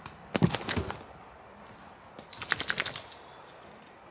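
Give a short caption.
Dry wood cracking and knocking as it is handled.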